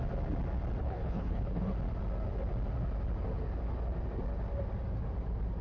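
Cable car (doli) running along its cable: a loud, steady low rumble with a faint steady whine above it.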